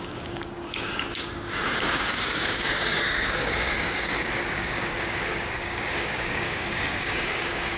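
Small Weco ground fountain (Lemon Spider fountain, category F1 youth firework) catching about two seconds in after a few clicks, then hissing steadily as it sprays sparks.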